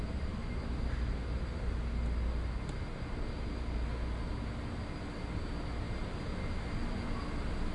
Huanbei Station, Zhongli, Taoyuan City - Walking at the station
Walking at the station, Binaural recordings, Sony PCM D100+ Soundman OKM II